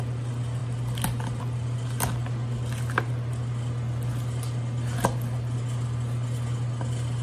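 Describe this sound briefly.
A chef knife working through a roast duck's wing joint and carcass.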